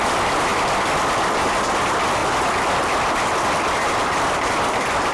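Audience applauding, loud and steady enough to overload the recording.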